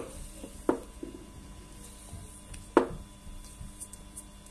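Small clicks and taps of a screwdriver working at a plastic wire connector in the fingers, a handful of separate ticks with the sharpest about two and a half seconds in.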